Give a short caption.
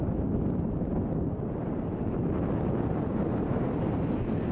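Wind buffeting the microphone in a steady low rumble, over the wash of a choppy sea.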